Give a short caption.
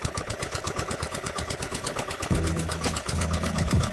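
A pump boat's engine running steadily with a fast, even putter.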